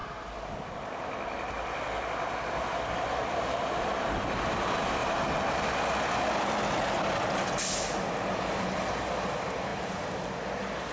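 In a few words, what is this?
ambulance siren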